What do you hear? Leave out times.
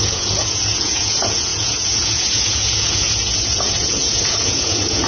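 Sliced onions and garlic sizzling in hot oil in a wok, a steady hiss, with a few knocks of a nylon ladle against the pan as they are stirred.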